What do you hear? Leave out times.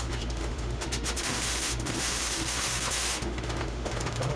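Stick-welding arc with an E6011 rod crackling and sputtering in uneven stretches, over a steady low hum.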